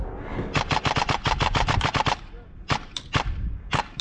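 Airsoft rifle firing: a quick burst of about a dozen sharp shots, then three single shots about half a second apart.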